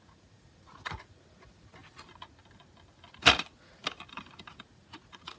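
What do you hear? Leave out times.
Plastic DVD case being handled.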